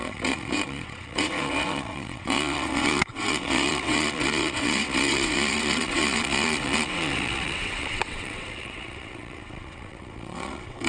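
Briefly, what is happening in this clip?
Single-cylinder 450cc four-stroke sport quad engine, heard on board, revving hard through the gears.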